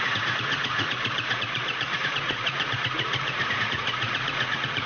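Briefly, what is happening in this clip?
Battery-powered Sew Cool toy sewing machine running, its small motor humming steadily while the needle mechanism punches through the fabric with rapid, evenly spaced clicks.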